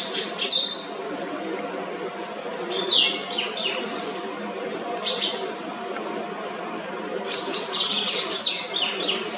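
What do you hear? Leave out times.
White-browed wagtail singing.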